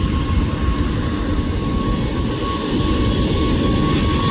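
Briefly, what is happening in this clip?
Twin-engine jet airliner's engines at takeoff power during the takeoff roll.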